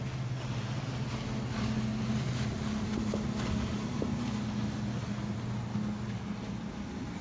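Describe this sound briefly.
Wind and water noise from jetty rocks, broken by sharp knocks and clatter from handling the fishing rod and reel.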